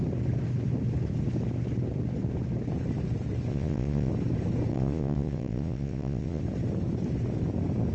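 A small river boat's motor running steadily under way, with a constant low hum and water rushing past the hull.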